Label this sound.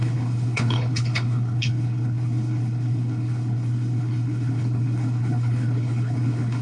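handling noise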